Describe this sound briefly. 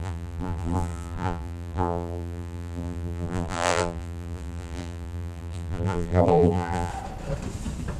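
Scattered knocks, taps and a brief scraping rustle as a bent sheet workpiece is handled at a workbench.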